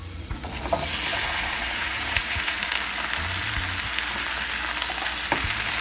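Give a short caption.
Pork belly, onion and garlic sizzling in a hot frying pan.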